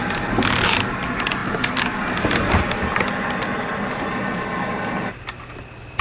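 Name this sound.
television static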